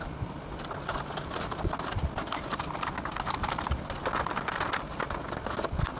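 Irregular light taps, clicks and rustling as hands handle a foam board fuselage and its servo wires.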